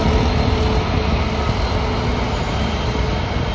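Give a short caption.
A train running on the tracks: a steady low rumble, with two swells of a higher hiss.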